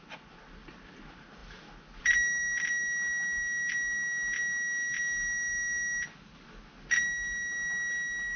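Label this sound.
circuit tester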